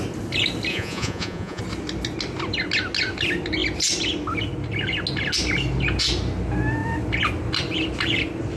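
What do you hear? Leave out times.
Pet budgerigars chattering: a busy run of short chirps and warbles.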